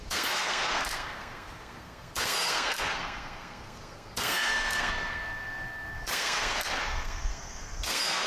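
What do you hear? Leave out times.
Ruger Super Wrangler .22 single-action revolver firing.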